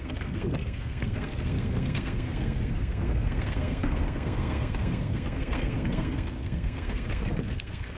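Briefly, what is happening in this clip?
Giant Reign enduro mountain bike riding down a dirt trail: wind buffets the GoPro's microphone over a steady rumble of tyres, with constant rattling and clicking from chain and frame over the bumps.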